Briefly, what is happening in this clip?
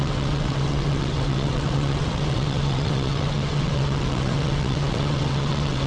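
Helicopter in flight: a loud, steady engine and rotor drone with a strong low hum, unchanging throughout.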